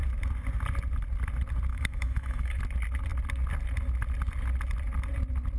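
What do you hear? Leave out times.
Steady wind buffeting and rumble on a mountain-bike-mounted GoPro microphone as the bike rides over a dirt trail, with light rattling and ticking from the bike over bumps.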